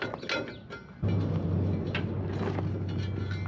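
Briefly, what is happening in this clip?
Irregular metallic clicks and knocks of a steel bar and hand tools working on the bolts of a half-track's steel rear idler wheel.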